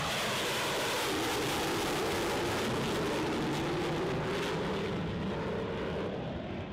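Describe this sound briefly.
Sukhoi fighter jet taking off and climbing away.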